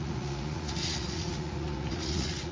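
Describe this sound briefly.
Hitachi hydraulic excavator's diesel engine running steadily under working load.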